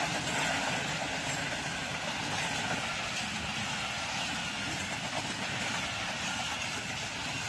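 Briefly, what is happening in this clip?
GEU-40 diesel-electric locomotive approaching at speed.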